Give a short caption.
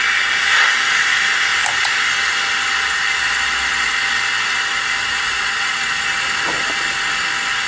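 Model steam locomotive's DCC sound decoder playing a steady steam hiss through its small onboard speaker while the locomotive stands still.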